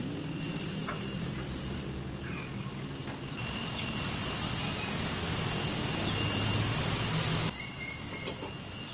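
A machine running steadily with a low hum, which cuts off suddenly about seven and a half seconds in, followed by a few light clicks.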